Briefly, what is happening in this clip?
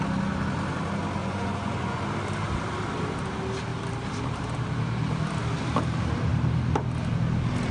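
Steady traffic and vehicle engine noise, opened by a brief burst of TV-static sound with a beep.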